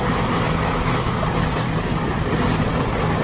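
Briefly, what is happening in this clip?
Honda Click 125i single-cylinder scooter running steadily under way, with road and traffic noise.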